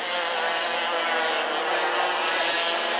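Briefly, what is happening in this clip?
Several Parilla two-stroke racing kart engines revving, their pitch falling and rising again and again as the karts brake for and power out of corners.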